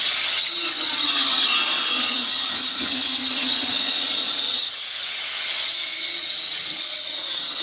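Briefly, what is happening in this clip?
Angle grinder with a cutoff wheel cutting into a large steel circular saw blade: a loud, steady grinding over the motor's whine, with brief lulls when the wheel eases off the cut.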